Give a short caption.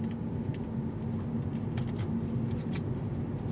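Car cabin sound while driving: a steady engine and road rumble with a constant low hum, and scattered light clicks and rattles inside the cabin.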